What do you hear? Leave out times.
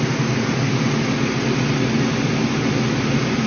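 Beautiful air fryer's fan running with a steady hum.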